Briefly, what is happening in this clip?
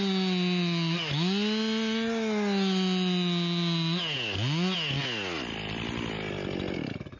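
Two-stroke chainsaw running.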